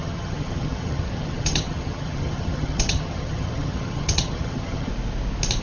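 Computer mouse button clicking five times, about one click every second and a third, over a faint steady low hum.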